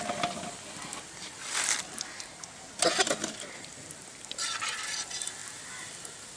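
Egg rolls deep-frying in hot oil in an aluminium pan, sizzling steadily. A wire skimmer scrapes and clinks against the pan several times as the rolls are lifted out.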